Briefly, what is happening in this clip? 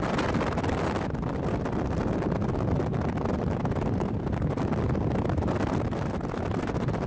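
Strong wind gusting across the microphone: a loud, steady, rushing rumble.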